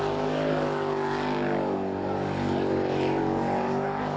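Racing jet boat's engine running hard at high revs, its pitch nearly steady, over the hiss of the water spray it throws up.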